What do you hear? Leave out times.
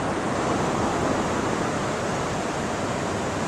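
River water rushing over low rock ledges in a small cascade: a steady, even rush of white water.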